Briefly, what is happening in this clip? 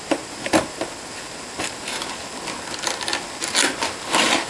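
Hands handling and opening a cardboard toy box: scattered taps, clicks and scrapes of cardboard.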